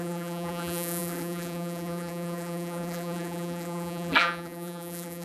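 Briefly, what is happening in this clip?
A steady mechanical hum made of several held tones, with a few brief knocks or clatters.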